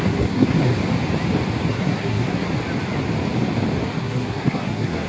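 Sea surf: small waves breaking and washing up the beach, with wind buffeting the microphone in a steady low rumble.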